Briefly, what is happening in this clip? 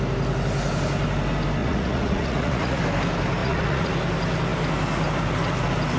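Semi truck's diesel engine running at low speed, heard from inside the cab.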